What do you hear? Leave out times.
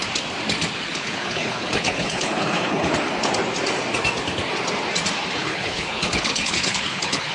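Miniature ride-on steam railway train under way, heard from the riding cars: steady rolling noise of small wheels on the rails, with frequent irregular clicks as they cross rail joints.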